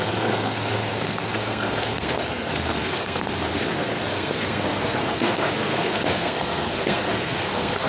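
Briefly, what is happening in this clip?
Steady rain falling on forest leaves.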